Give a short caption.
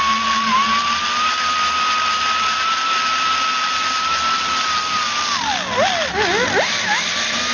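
Die grinder running an abrasive stone against the valve seat and bowl of an aluminium cylinder head, blending out the marks left by the carbide burr. Its steady whine sags and recovers as the stone bears on the metal.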